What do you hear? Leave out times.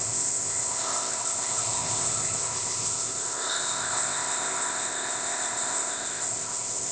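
Indexable high-feed face mill with double-sided carbide inserts roughing PX5 mould steel on a vertical machining centre, spindle at about 1,000 rpm.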